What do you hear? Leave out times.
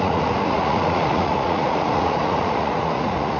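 Electric Rapid Airport train passing at speed along the station platform: a steady loud rumble of wheels on rail that eases a little.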